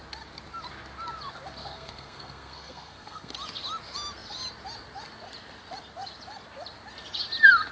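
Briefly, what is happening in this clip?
Puppies whimpering and squeaking in many short high cries.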